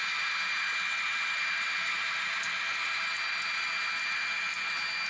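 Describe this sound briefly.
HO-scale model diesel locomotives and freight cars running past on the track: a steady high hum and rolling noise with a few held tones, swelling as the locomotives pass and easing off as the cars follow.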